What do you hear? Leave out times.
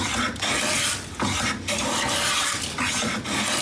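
Lie-Nielsen No. 62 low angle jack plane, its adjustable mouth just closed up a little, taking a quick run of about a dozen short strokes along a board, the blade rasping as it lifts shavings.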